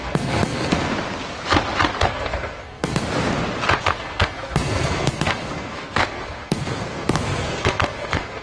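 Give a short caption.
Aerial fireworks shells bursting in quick succession, a dense run of sharp bangs and pops overhead.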